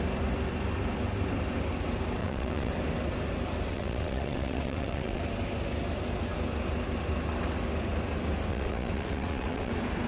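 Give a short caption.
Buses running at a bus station: a steady engine rumble with a low hum.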